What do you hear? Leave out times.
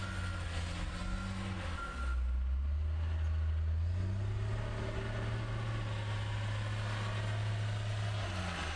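John Deere wheel loader's diesel engine running with a snow pusher, its speed rising and falling again and again as it works.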